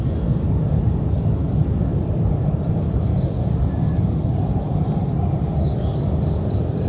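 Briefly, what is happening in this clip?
Insects trilling steadily on one high pitch, with two short stretches of quicker pulsing, over a low steady rumble of background noise.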